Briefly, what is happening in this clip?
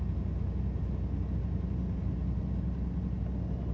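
Steady engine and road rumble inside a truck cab while driving down the highway.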